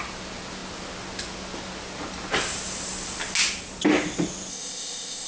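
A brief hiss of air from an airbrush, then a sharp click and a few duller knocks as the airbrush and paint bottles are handled while changing colours.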